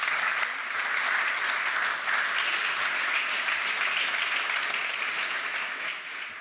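Audience applauding steadily, thinning out a little near the end.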